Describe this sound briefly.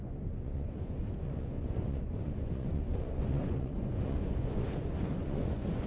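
Wind noise buffeting the microphone of a camera on a moving bicycle: a steady, deep rushing sound.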